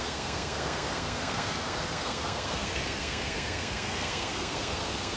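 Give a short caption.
Kegon Falls rushing, a steady, even wash of falling-water noise.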